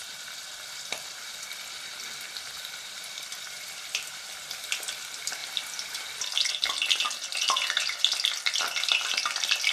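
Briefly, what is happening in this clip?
Panko-breaded shrimp deep-frying in oil at about 170 °C.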